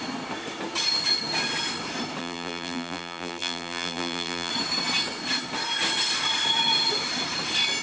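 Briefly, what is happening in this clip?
Class 390 Pendolino eleven-car electric train pulling out and running past, its wheels squealing on the rails with shifting high-pitched tones over a rolling rumble.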